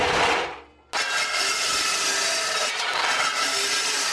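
Evolution metal-cutting chop saw cutting through seamless steel tube. A first burst of cutting fades away within the first second, then after a brief gap a steady cut starts abruptly and runs on.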